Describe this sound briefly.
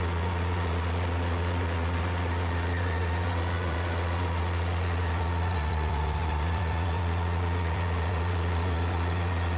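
Small crawler bulldozer's diesel engine running steadily while the machine is driven.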